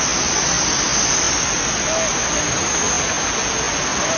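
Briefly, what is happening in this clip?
Steady high-pitched drone of a forest insect chorus, cicadas or crickets, without a break over a background hiss.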